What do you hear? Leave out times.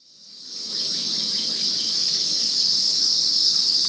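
Steady high-pitched chorus of insects, a continuous buzzing drone.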